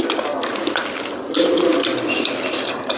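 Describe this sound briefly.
Fingers mixing rice and dal on a steel plate: irregular small wet clicks and squishes, along with close-miked chewing.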